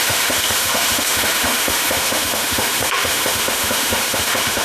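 Chicken pieces and mushrooms sizzling in a frying pan as cream is ladled in over them, with a dense crackle of tiny pops. One sharp clink about three seconds in.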